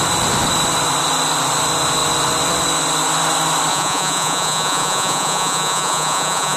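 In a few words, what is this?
drone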